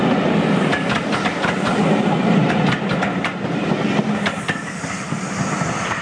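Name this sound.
steam train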